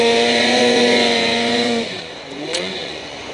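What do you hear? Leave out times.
2008 Ski-Doo Summit XP snowmobile's two-stroke engine pulling through deep powder.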